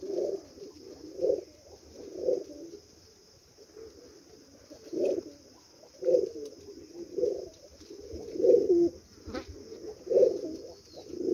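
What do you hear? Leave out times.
Domestic pigeons cooing in a loft.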